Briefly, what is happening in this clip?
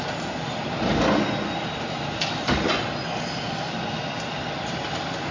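Steady low rumble with cooking pots being handled.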